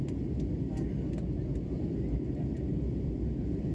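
Steady low rumble of a moving vehicle heard from inside its cabin, even and unbroken, with a few faint clicks.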